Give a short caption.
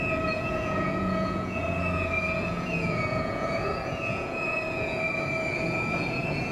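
Wheels of a passing BNSF coal train's cars squealing on the rail: several high, wavering squeals over the rumble of rolling wheels.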